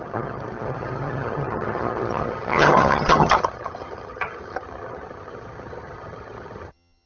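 Dash-cam recording of a car collision: steady low vehicle rumble, then a burst of several loud crashing impacts about two and a half seconds in, followed by two smaller knocks. The sound cuts off suddenly near the end.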